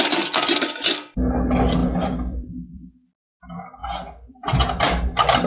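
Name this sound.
stirring stick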